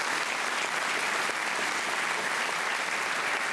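A large seated audience applauding steadily in a hall, a dense even clatter of many hands clapping.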